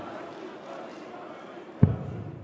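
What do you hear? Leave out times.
Two steel-tip darts striking a bristle dartboard, each a single sharp thud.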